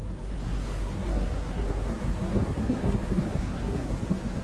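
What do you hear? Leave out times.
Steady heavy rain over a deep, continuous rumble.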